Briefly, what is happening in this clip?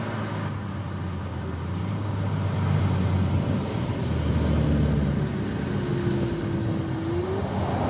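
Porsche Cayenne E-Hybrid Coupé's 3.0-litre V6 turbo engine running as the car drives, with tyre and road noise.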